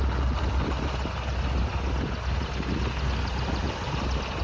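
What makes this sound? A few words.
helicopter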